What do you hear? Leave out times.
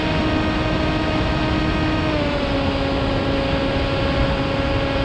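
Motor and propeller of a radio-controlled model airplane running steadily, with wind rush.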